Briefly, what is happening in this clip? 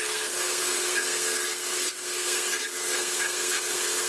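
Narrow-belt bench sander running, with a block of wood pressed against the moving belt and being sanded. It has a steady hum under the rough sanding noise.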